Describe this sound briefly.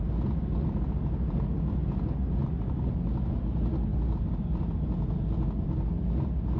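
Race car engines idling while stopped in line: a steady, loud low rumble.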